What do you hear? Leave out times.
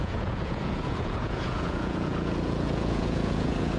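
Sodi rental go-kart being driven at speed around a track: a steady, loud run of motor noise and rushing air, with a thin whine that rises and falls as the kart speeds up and slows for the corners.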